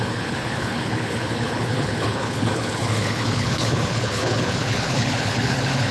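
Steady low hum with an even rushing noise over it, and a faint click about three and a half seconds in.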